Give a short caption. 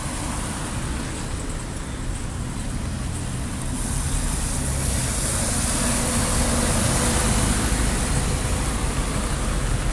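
Street traffic: cars driving past.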